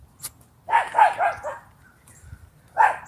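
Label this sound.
dog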